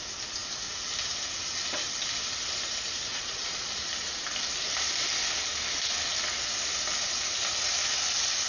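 Fruit pieces sizzling as they drop into hot ghee and oil in a stainless steel pressure cooker, the frying hiss getting louder as more fruit goes in, with a few light clicks of fruit and spatula against the pot.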